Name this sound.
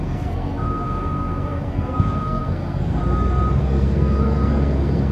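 reversing alarm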